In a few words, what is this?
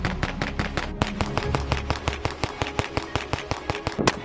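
pistol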